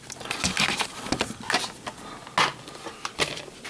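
Plastic DVD case being handled and opened: a series of sharp clicks and clacks, the loudest about two and a half seconds in.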